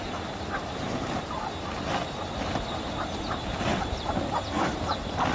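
Farmyard chickens clucking in short, scattered calls, with a louder scuffing rustle near the end.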